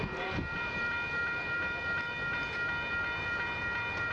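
Railroad grade-crossing bell ringing steadily over the low rumble of passenger cars rolling along the track as the train pulls away.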